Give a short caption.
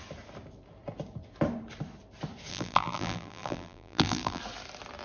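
A utensil stirring and scraping a spice-and-oil marinade in a plastic mixing bowl, with quick taps and clicks against the bowl's sides.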